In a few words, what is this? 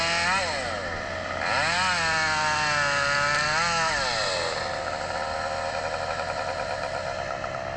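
chainsaw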